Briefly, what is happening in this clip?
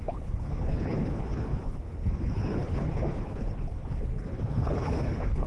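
Wind buffeting the microphone over choppy lake water lapping in small waves.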